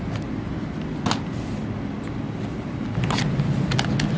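A few small, sharp plastic clicks and taps from a plastic pry tool working at the battery and its connector inside an opened Dell XPS 13 laptop, over a steady low background hum.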